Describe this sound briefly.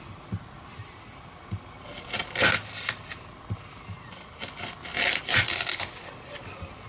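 Chef's knife slicing through a raw carrot on a plastic cutting board.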